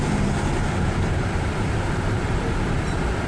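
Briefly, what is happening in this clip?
Tour bus diesel engine idling with a steady low rumble, mixed with road traffic noise.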